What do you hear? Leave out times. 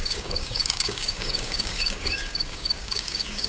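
African elephant feeding in an acacia thorn bush: crackling and rustling of branches as its trunk pulls and strips them, with a few low rumbling swells.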